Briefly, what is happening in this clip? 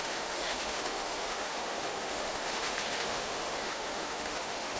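Steady rushing outdoor background noise.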